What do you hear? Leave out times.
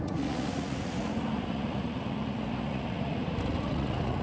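Field/nut elevator's engine-driven hydraulic drive running, a small engine running steadily.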